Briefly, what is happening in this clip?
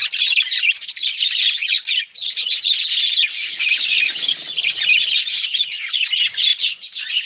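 A flock of budgerigars chattering, a continuous dense mix of warbling chirps and calls.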